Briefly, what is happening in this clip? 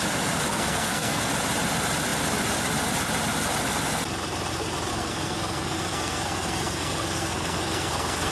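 Sonalika DI 47 RX tractor's diesel engine running steadily while working a rotavator through a flooded paddy field.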